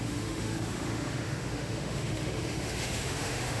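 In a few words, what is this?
motor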